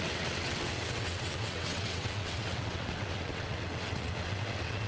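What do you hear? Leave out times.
Florida East Coast Railway freight train's double-stack intermodal well cars rolling steadily past, steel wheels running on the rails with a continuous low, even noise.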